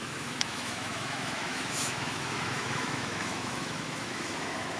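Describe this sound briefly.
Distant motor traffic.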